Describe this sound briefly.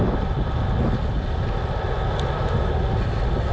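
Wind rushing over the camera's microphone as a road bike rides along at speed, a steady loud rumble, with now and then a faint tick.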